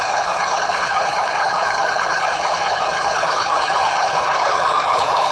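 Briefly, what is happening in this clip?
Radio-controlled WPL B36 Ural 6x6 model truck crawling over rocky dirt: the steady whine of its small electric motor and gearbox, growing louder as it comes closer.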